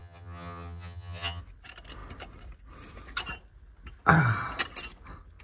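Light metallic clinks and ticks of a connecting rod and its spun bearing being handled on the crankshaft inside a stripped diesel engine block. About four seconds in, a short louder sound with a low falling pitch stands out.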